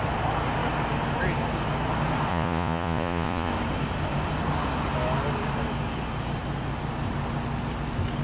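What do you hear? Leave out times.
Steady low hum of an idling vehicle engine over road traffic noise, with indistinct voices in the background.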